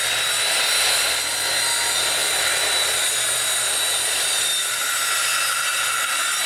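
Bosch corded circular saw rip-cutting a board lengthwise, its motor and blade holding a steady high whine under load. The pitch stays even without bogging down: with the board supported on both sides of the cut, the blade is not binding.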